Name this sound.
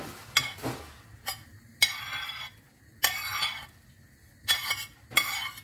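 ladle and pot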